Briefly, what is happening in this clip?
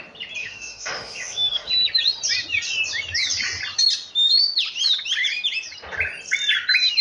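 Several songbirds singing and chirping together in dense, overlapping quick whistled phrases and trills, with a few brief lulls.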